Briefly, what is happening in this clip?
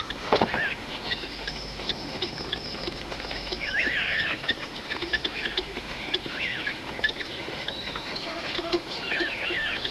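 Blacksmith plovers (blacksmith lapwings) calling over and over in quick, sharp metallic notes, the alarm of nesting birds mobbing an intruding zebra.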